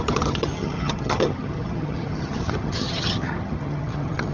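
A few sharp clicks and knocks as a plastic food tray and foil wrapping are handled and set down on paved ground, over a steady low outdoor rumble.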